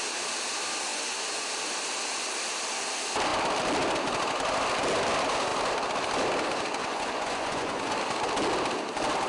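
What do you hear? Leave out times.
Fireworks on the Scoppio del Carro cart: fountain fireworks spraying sparks with a steady rushing hiss.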